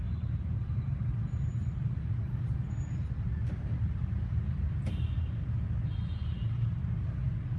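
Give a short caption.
Steady low rumble of road traffic, with a few faint short high sounds over it.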